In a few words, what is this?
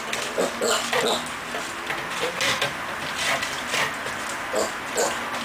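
piglet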